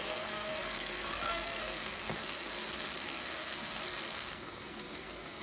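Laser marking machine running while it engraves an image into a steel plate: a steady hiss and hum with much high-pitched hiss, and one short click a little before halfway.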